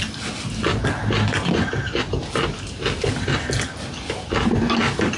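Close-up mouth sounds of eating spaghetti: wet chewing and slurping of aglio e olio pasta, a string of irregular smacks and clicks.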